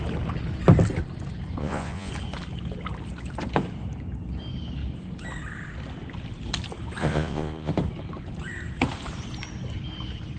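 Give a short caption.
Kayak paddling: paddle blades dipping and splashing through the water, with a few sharp knocks of paddle on hull.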